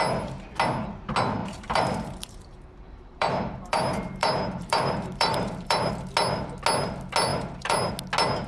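Hammer pounding a red-hot, rusted gooseneck hitch ball to drive it out, about two blows a second, each with a short metallic ring. Five blows, a pause of about a second, then a steady run of a dozen more.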